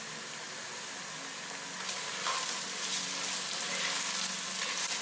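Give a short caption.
Freshly grated carrot, celery root and parsnip sizzling in hot oil with softened onion in a pot.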